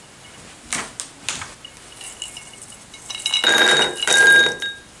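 Toasted almonds poured from a ceramic baking dish into a small glass bowl, clattering against the glass, which rings with a bright clink, about three and a half seconds in and lasting just over a second. A few sharp knocks come first, about a second in.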